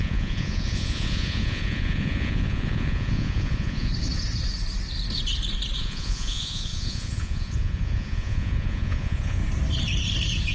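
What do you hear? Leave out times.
Electric go-kart at speed, heard from on board: a steady low rumble as it runs over the concrete, with the tyres squealing in short spells, several times, as the kart slides through the corners.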